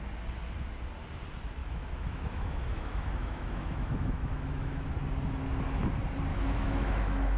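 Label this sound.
traffic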